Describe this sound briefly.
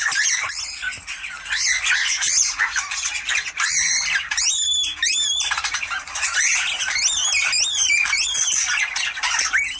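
Cockatiels calling in a dense, unbroken chatter of overlapping chirps, whistles and squawks: breeding-season mating calls.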